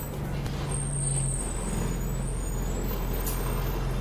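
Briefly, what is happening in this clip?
Alexander Dennis Enviro 200 single-deck bus engine running steadily as the bus drives along, heard from inside the passenger saloon.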